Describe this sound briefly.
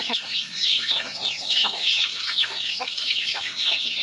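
Native chickens in a yard.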